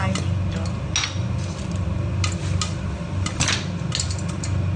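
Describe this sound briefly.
Popcorn kernels popping in a lidded pot on a gas stove: a steady scatter of sharp pops and clicks as the kernels burst and hit the lid and sides, over a steady low hum.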